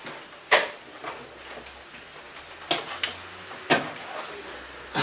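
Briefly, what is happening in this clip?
Wooden chess pieces being set down on the board and chess clock buttons pressed.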